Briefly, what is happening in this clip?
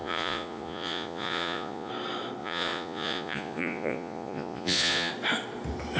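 A man breathing hard in pain: a run of gasping breaths that grow fainter.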